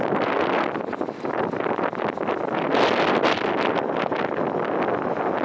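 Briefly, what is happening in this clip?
Wind buffeting a phone's microphone outdoors, rising and falling in gusts.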